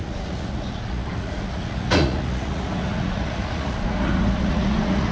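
A motor vehicle engine running in the street noise, its low hum growing louder over the last few seconds, with one sharp click a little over one and a half seconds in.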